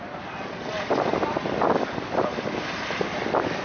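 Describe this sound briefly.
Wind buffeting the microphone on the deck of a Star Ferry crossing the harbour, over the wash of water along the hull.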